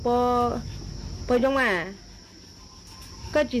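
A steady, high-pitched insect chorus, like crickets, runs under a man's voice speaking in three short phrases.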